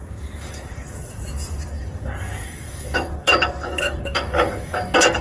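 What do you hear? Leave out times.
Metal clinking of a ratchet and oxygen-sensor socket working a stuck oxygen sensor in the exhaust pipe.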